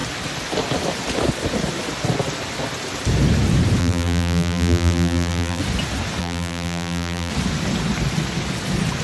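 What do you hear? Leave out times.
Steady heavy rain with deep rolling thunder. The rumbles swell and fade several times.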